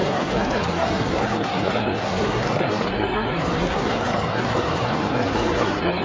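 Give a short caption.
Steady rushing of a waterfall cascading over rocks into a stream.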